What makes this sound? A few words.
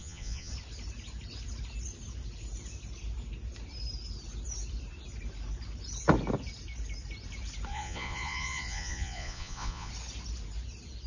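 rooster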